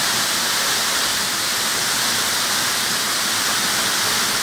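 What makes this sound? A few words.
waterfall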